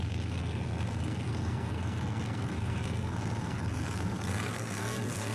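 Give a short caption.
Lifted mud trucks' engines running loud and steady.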